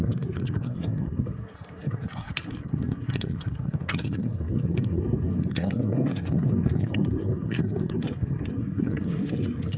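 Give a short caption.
Wind rumbling on the microphone aboard a small outrigger boat at sea, with water slapping against the hull in short, sharp splashes throughout.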